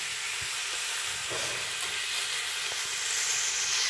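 Pork and vegetables stir-frying in a pan, a steady sizzle as they are stirred, with a few light clicks. The sizzle grows louder near the end.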